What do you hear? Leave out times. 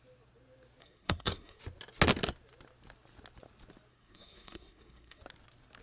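Shark Navigator upright vacuum sucking debris up off carpet: several sharp crunching, crackling bursts.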